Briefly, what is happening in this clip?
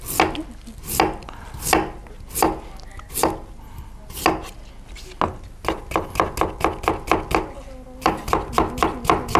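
Kitchen knife chopping white radish on a wooden cutting board.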